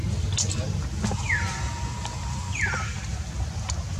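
Baby monkey giving two short high calls, each falling in pitch, with a sharp click about half a second in.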